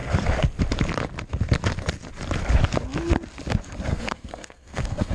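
A plastic or padded mailing package being handled and pulled open by hand, giving irregular crinkling and crackling with tearing noises.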